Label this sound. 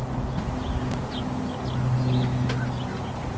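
cat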